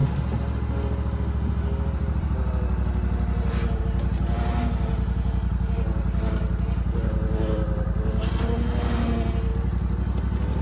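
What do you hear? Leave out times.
Exmark zero-turn mower's engine running steadily.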